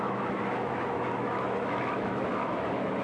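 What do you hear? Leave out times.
Steady drone of propeller transport aircraft engines during a parachute drop, holding an even pitch.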